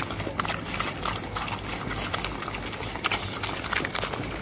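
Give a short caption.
Several dogs eating rice off paper on the ground: faint chewing and licking, many small irregular clicks.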